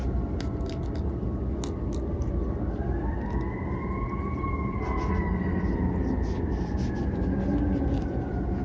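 A siren wails, its pitch rising and falling slowly, over scattered faint clicks and scratches from a stitching awl piercing a leather welt and thread being drawn through in hand-welting.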